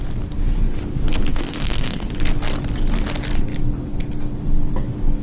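Clear zip-top plastic sandwich bag crinkling as it is handled. There is a dense run of crackles starting about a second in and lasting about two seconds, then lighter crinkles, over a faint steady hum.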